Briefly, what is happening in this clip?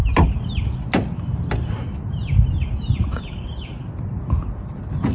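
Plastic push-pin trim clips being pressed into the trunk-lid liner: a few sharp plastic clicks and snaps.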